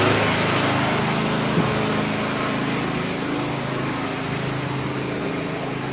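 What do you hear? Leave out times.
Steady low hum of background noise picked up by a phone's microphone as it is carried while walking.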